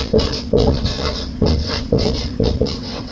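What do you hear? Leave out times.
Marker pen writing on a white writing board: faint, quick, uneven strokes as a word is written out letter by letter.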